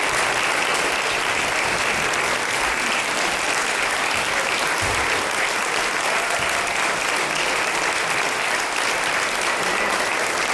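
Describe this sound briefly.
Audience applauding steadily, a sustained round of clapping.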